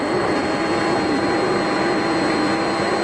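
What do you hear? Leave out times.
RC plane's motor and propeller heard from on board in flight, a loud steady drone whose pitch wavers up and down, over a rushing noise.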